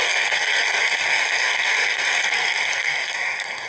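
Congregation applauding, a steady patter of many hands clapping that slowly dies down toward the end.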